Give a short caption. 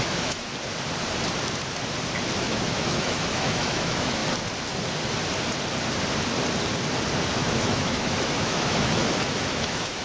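Heavy rain pouring down steadily in a violent storm, a constant dense hiss of downpour.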